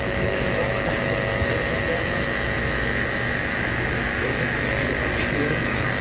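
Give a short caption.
Electric hair clippers buzzing steadily as they cut the sides of a head for a skin fade.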